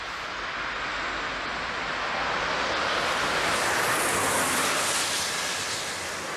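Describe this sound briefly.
Cars passing on a road over steady outdoor noise.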